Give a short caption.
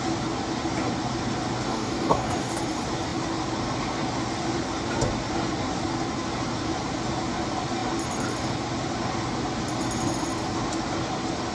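A steady low background hum with a few faint, scattered clicks of small beads being handled and threaded onto a bracelet.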